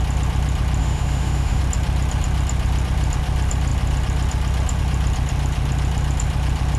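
A steady low hum with an even background hiss, unchanging throughout.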